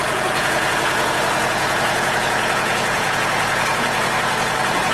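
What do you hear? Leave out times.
Compact tractor engine running steadily, a constant low engine note with no revving.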